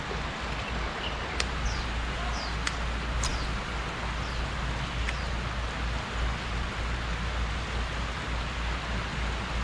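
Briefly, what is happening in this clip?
Steady rushing noise of flowing stream water.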